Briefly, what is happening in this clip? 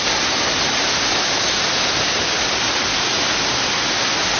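Waterfall crashing onto rocks into a forest pool, a steady, unbroken rush of water.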